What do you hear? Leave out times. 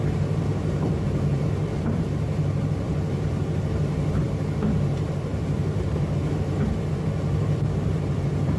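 Indesit IDC8T3B condenser tumble dryer running mid-cycle: a steady low hum and rumble from its motor and turning drum, with a few light ticks now and then.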